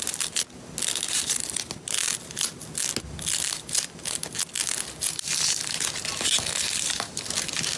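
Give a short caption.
Hand-played slime and soaked blocks.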